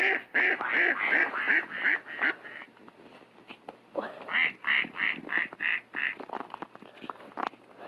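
Mallards quacking in two rapid runs of short, evenly spaced quacks, about three to four a second, with a pause of a second or so between the runs.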